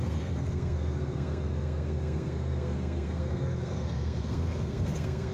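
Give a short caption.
VDL DB250 double-decker bus's diesel engine and automatic gearbox heard from inside the passenger saloon.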